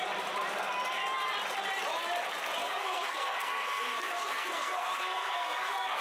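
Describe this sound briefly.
Stadium ambience: a public-address announcer's voice over continuous clapping and crowd noise from the spectators.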